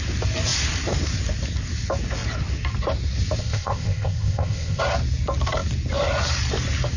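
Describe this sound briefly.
A spatula stirring and scraping ground taco meat in a cast iron skillet over a wood fire, with scattered clicks and faint sizzling.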